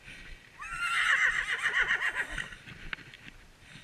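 A horse whinnies once, starting about a second in and lasting about two seconds: a sharp rise in pitch, then a quavering call that falls away. Hoofbeats on a dirt track run underneath.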